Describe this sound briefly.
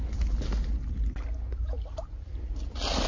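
A squirrel in a wire cage trap biting at the trap, a scatter of small clicks.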